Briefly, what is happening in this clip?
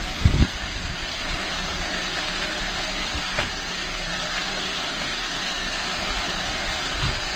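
GWR 5600 class 0-6-2 tank locomotive standing in steam, hissing steadily as steam escapes.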